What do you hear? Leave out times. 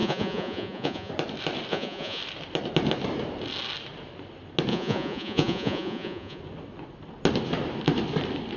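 Aerial fireworks going off in a steady run.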